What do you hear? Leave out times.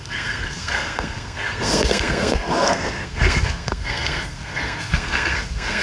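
A hiker's footsteps and breathing on a forest trail, with uneven low rumbling from a body-worn camera moving and a few sharp clicks.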